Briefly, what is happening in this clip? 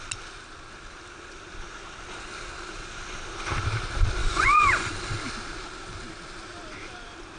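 River rapids rushing and splashing around a whitewater kayak as it is paddled through.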